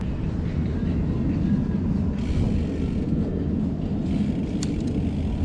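Steady low rumble of a bicycle rolling at speed: wind buffeting the action-camera microphone together with tyre noise on asphalt and then on brick pavers.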